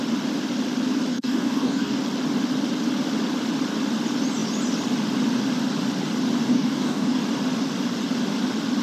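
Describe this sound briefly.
Steady low outdoor rumble.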